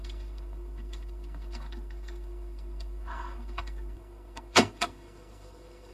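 Light ticks and rustles of plastic leader tape being threaded by hand through the head block of an Akai GX-260D reel-to-reel tape deck and onto the take-up reel, over a faint steady hum. About four and a half seconds in come two sharp clicks, a fraction of a second apart, as the transport is started and the tape begins to run.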